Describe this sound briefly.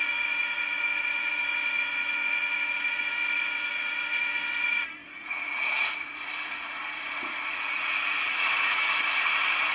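Sound decoder of a Märklin BR 216 model diesel locomotive playing a BR 218 diesel engine sample through its small speaker.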